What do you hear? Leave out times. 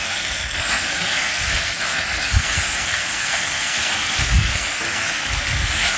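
Thin-sliced fondue beef sizzling in a frying pan on a portable camp stove: a steady hiss, with a few low thuds.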